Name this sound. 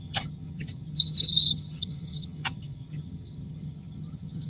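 bird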